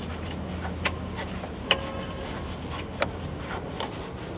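A few faint clicks and ticks as a hand twists a plastic oil filler cap loose on an auto-rickshaw engine.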